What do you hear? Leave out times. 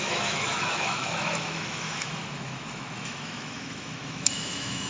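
Handheld hot stapler (plastic welder) humming as it heats a metal staple and melts it into the torn plastic bumper.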